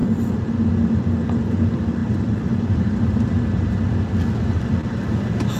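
Steady low road and engine rumble inside the cabin of a moving Audi A3 at highway speed.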